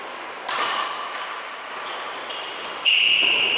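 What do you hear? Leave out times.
A long badminton rally.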